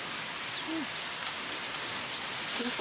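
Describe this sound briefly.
Leaves and ferns rustling as someone moves in thick undergrowth.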